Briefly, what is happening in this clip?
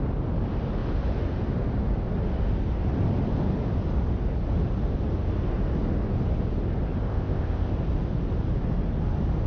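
Wind noise from wingsuit freefall: air rushing past the flyer's camera microphone, a loud, steady rush heaviest in the low rumble.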